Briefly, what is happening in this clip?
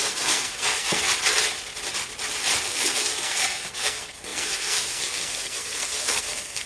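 Thin plastic slow-cooker liner crinkling and rustling as it is unfolded and worked into a crock pot.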